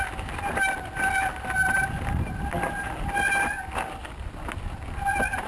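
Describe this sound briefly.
Mountain bike ridden over a rough, stony track.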